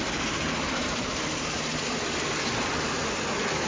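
Steam locomotive and its train passing close at speed: a loud, steady rush of noise from the engine and the wheels on the rails.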